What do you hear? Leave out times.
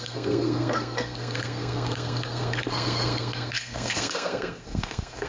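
Irregular clicks and clatter of hand tools and small metal and plastic parts as a bracket is worked off the back of the printer's control assembly, over a steady low hum.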